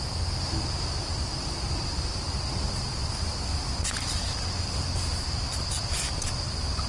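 A steady high-pitched chorus of crickets. A sharp click and rustle come about three and a half seconds in, and a few more clicks near the end.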